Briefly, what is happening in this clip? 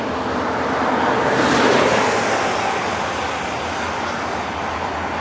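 Vehicle noise.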